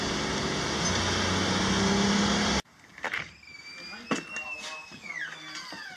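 Steady road and engine noise inside the cabin of a 2003 Ford Explorer Sport Trac, its 4.0-litre V6 cruising up a freeway ramp. It cuts off suddenly about three seconds in, giving way to a much quieter room with a thin, high gliding call and a few soft knocks.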